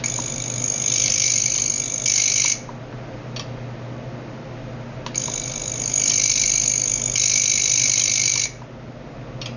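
Ultrasonic probe oscillating in a water tank around a glass jar, switched on twice: each time a loud, high-pitched hissing buzz lasting about three seconds that steps louder shortly before it cuts off sharply. A low steady hum runs underneath.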